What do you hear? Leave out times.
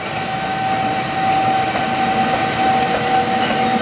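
JR Freight EF210 electric locomotive, hauling an unpowered DE10 diesel, passing with a steady whine and the running of its wheels on the rails.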